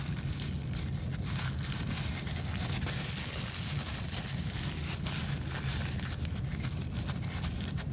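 Crumpled paper towel rustling and crinkling faintly as it is dabbed onto wet watercolour paper to lift out clouds, with a louder stretch of crinkling around three and a half seconds in.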